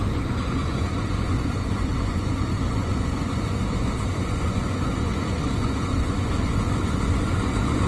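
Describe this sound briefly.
Mahindra Arjun Novo 605 DI tractor's diesel engine driving a Gahir Nippy45 mini combine harvester attachment, running steadily under load while it cuts and threshes paddy.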